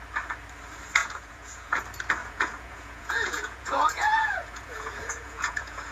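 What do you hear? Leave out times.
A video played back through a small speaker and re-recorded: high-pitched yelling voices with sharp cracks and knocks throughout, as a game console is being smashed.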